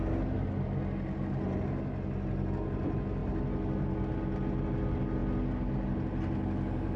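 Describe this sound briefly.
Tractor engine running steadily at an even speed.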